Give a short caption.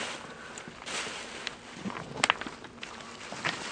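Footsteps moving through dry scrub on rocky ground: irregular rustling, crunching and snapping twigs and stones.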